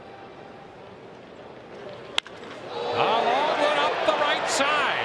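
Ballpark crowd murmuring, then the sharp crack of the bat meeting the pitch about two seconds in, followed by the crowd swelling into loud cheering and shouting as the home run flies toward the stands.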